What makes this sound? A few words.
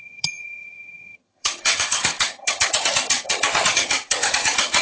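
magnetic balls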